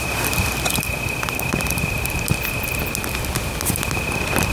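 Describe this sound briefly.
Wood campfire of split kindling crackling and popping as it catches, with a steady high whine throughout.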